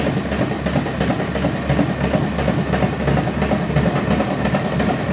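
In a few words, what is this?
grain mill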